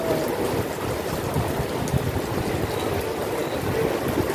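Heavy downpour: rain falling steadily on a paved street and splashing into standing water, an even rushing hiss.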